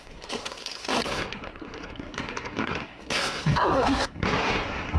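Metallized plastic snack bag crinkling as it is pulled at, then tearing wide open a little after three seconds in, with chips spilling out. A short startled vocal exclamation comes through over the tear.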